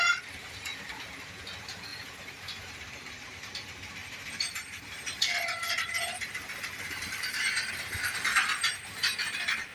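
Covered freight wagons rolling slowly past on the rails, their wheels and couplings clattering and clanking with short metallic squeals about halfway through. A horn sounds at the start and cuts off within half a second.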